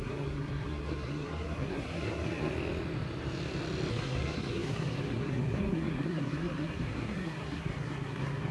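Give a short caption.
City street traffic: cars and motorbikes passing on the road, a steady rumble with several vehicles swelling past in turn.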